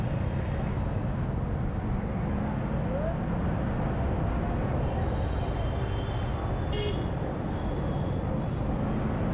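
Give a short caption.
Steady road and traffic noise from riding a motorcycle slowly through busy city traffic, with vehicle horns honking several times.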